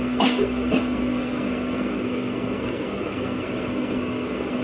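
Room air cooler running with a steady fan hum. Two short knocks sound in the first second.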